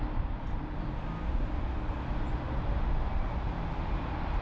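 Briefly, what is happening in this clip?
Jet engine noise from a KLM Boeing 737 on the runway just after landing: a deep, steady rumble.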